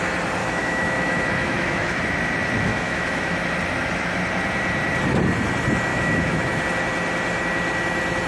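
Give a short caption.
Truck-mounted crane's engine running steadily amid street traffic.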